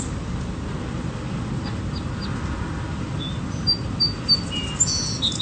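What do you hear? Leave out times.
Hummingbirds calling with short, very high chips.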